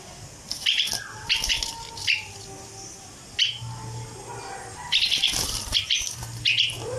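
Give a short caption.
Yellow-vented bulbul fledgling calling for its parent.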